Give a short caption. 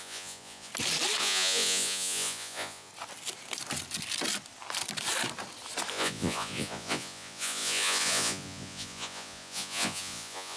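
Nylon cam straps being undone and pulled free: webbing rasping as it is drawn through the buckles and around the frame, in a few longer pulls, with scattered sharp clicks and knocks from the buckles being handled.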